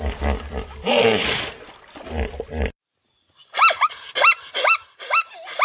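Zebra braying call: harsh, rasping grunts for about the first three seconds, then after a brief pause a run of high, yelping barks, about two a second.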